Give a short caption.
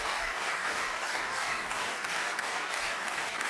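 Concert audience applauding, a dense, steady clapping that holds its level throughout.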